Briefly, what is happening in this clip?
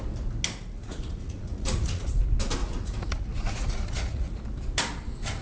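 Ice axe picks and crampon front points striking waterfall ice in irregular sharp hits, over a steady low rumble.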